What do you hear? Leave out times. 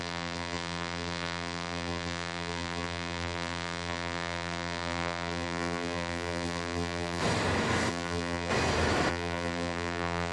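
Twin turbine engines of a Eurocopter EC135-type rescue helicopter running during start-up on the pad: a steady turbine whine over a loud hiss, with rotor noise.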